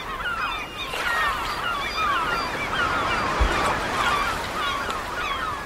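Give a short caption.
A flock of birds calling continuously, many short overlapping calls.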